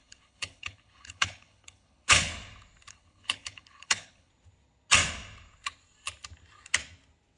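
Two shots from an FX Impact M3 PCP air rifle, about three seconds apart, each a sharp report with a short ringing tail. Lighter clicks of the action being worked come between the shots.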